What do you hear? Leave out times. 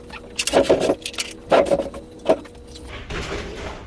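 Handling noise around a PA speaker cabinet being unpacked: scattered clicks and knocks.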